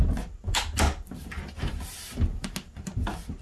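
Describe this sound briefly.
Drawer box being seated on concealed undermount drawer slides: a series of knocks and clunks of the box on the runners, with sharp clicks as the locking clips under the box snap onto the slides.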